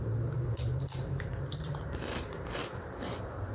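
Biting into a crunchy seasoned cracker chip and chewing it, with a few sharp crunches about half a second in, the loudest first, then fainter crunching as the chewing goes on.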